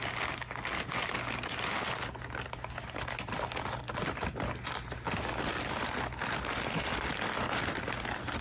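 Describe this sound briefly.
Scissors cutting open a plastic poly mailer bag, the plastic crinkling and rustling as it is handled, with sharp snips throughout.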